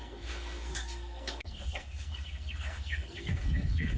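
Domestic chickens clucking: a quick run of short, high, falling calls in the second half, with low thumps near the end.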